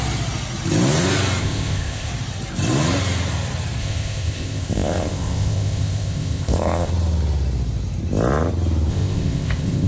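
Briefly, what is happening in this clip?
Subaru Impreza WRX turbocharged flat-four with a GT30 turbo, free-revving while parked.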